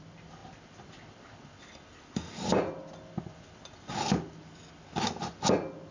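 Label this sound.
dishes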